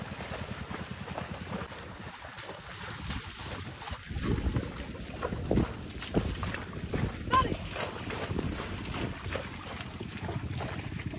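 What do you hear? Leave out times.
Water and mud splashing and sloshing as a water buffalo and its wooden-wheeled cart wade through a flooded muddy track, with wind buffeting the microphone.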